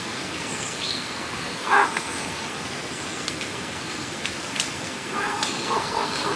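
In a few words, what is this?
animal calls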